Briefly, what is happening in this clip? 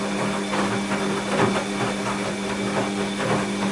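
Bosch WAB28220 washing machine's drum motor turning the wet load during the wash.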